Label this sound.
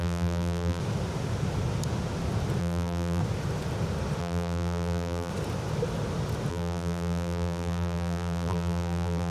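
wind noise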